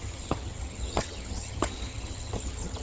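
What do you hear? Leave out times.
Steady high-pitched insect chirring, with irregular sharp taps and a few faint bird-like chirps over it.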